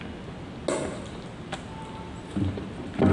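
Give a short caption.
Close-up eating sounds: scattered mouth smacks and clicks from chewing roast pork, with fingers picking at the meat on a banana leaf.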